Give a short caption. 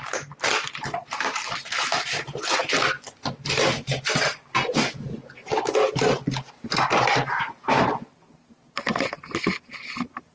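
Upper Deck Synergy hockey card box being opened and a wrapped card pack torn open, the wrapper crinkling and ripping in irregular crackles.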